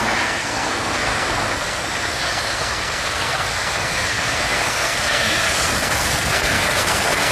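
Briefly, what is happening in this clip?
South Maitland Railway 10 class 2-8-2T steam tank locomotive hauling passenger carriages as it approaches.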